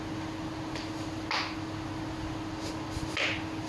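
Two sharp clicks about two seconds apart, with a few fainter ticks around them, over a steady low hum.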